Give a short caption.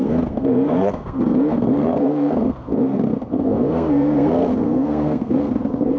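Enduro motorcycle engine revving hard and easing off over and over as the rider accelerates, shifts and slows along a dirt course. Occasional sharp knocks are heard, and the engine is heard from on the bike itself.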